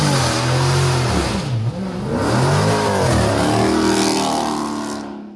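Car engine revved hard several times, its pitch climbing and falling, over a loud rushing hiss. It all drops away about a second before the end.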